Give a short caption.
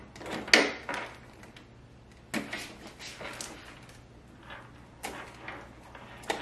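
Irregular plastic clicks, knocks and scrapes from the Canon Pixma iX6820 printer's front panel and paper tray being opened and pulled out by hand.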